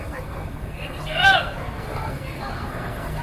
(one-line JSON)
{"title": "Ln., Minquan W. Rd., Datong Dist., Taipei City - Traditional markets", "date": "2012-11-04 08:43:00", "latitude": "25.06", "longitude": "121.51", "altitude": "13", "timezone": "Asia/Taipei"}